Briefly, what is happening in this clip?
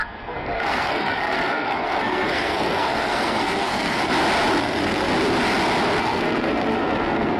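Jet roar from the four Rolls-Royce Olympus turbojets of an Avro Vulcan B2 bomber in a display pass.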